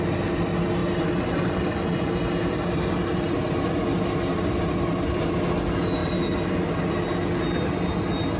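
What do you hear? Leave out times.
Metrolink commuter train standing at the platform, its equipment running in a steady, even drone.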